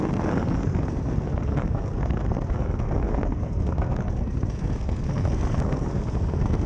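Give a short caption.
Powered parachute's engine and propeller running, with wind rushing over the microphone as the craft descends to land.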